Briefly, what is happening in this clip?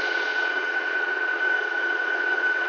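CNC door router spindle cutting the lock hole in a wooden door: a steady high whine over a continuous machining noise.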